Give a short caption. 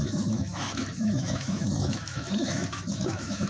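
Staffordshire bull terrier eating roast beef from a bowl.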